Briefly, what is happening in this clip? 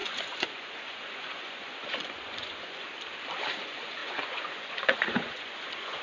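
Shallow creek water running steadily over rocks.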